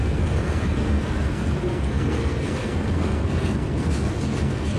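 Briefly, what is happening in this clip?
Freight train cars rolling past, a steady loud rumble and clatter of steel wheels on the rails.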